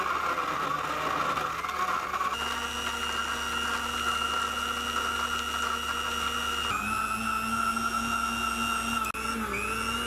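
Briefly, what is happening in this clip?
Electric countertop blender running on a jug of grapes, sugar, ice cubes and honey: a loud motor whine that shifts in pitch a few times.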